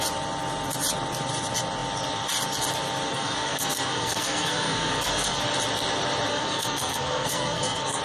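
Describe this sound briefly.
Crepe paper being crimped between the fingers: faint rustling and crinkling with scattered small clicks, over a steady faint hum.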